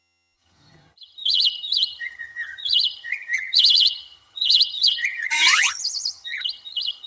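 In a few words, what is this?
cow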